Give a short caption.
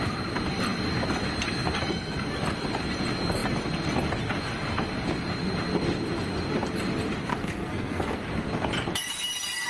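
A steam locomotive's three-chime whistle, a T&P-style chime, blows four blasts of one steady chord: long, long, short.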